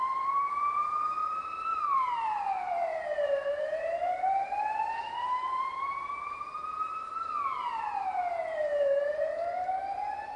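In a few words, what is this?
siren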